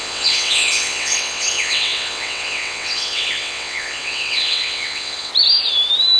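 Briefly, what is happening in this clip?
Songbirds singing.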